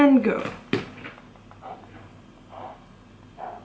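Spoken "go" to start a drawing timer, followed by a sharp click, then faint short scratches of a pen on paper, about once a second, as drawing begins.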